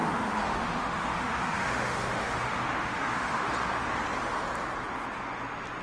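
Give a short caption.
Road traffic: a steady stream of cars passing one after another.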